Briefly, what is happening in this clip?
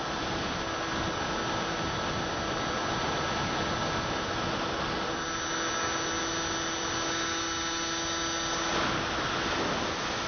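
Bixler 3 foam RC plane's electric brushless pusher motor and propeller whining steadily in flight, with wind rushing past the onboard camera.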